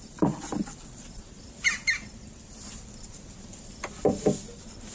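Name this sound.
pots and cleaver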